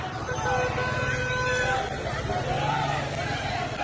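Street crowd noise among traffic: voices and calls over a steady low rumble, with a car horn held for about a second and a half near the start.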